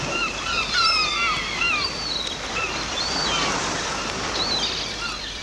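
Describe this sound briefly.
Seaside ambience: gulls giving short, repeated calls over a steady wash of background noise.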